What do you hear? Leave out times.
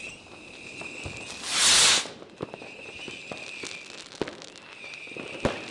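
Fireworks going off.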